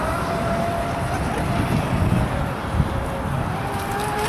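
Battery-powered RC speedboat's motor whining steadily out on the water, with a second whine rising in pitch near the end, over wind rumbling on the microphone.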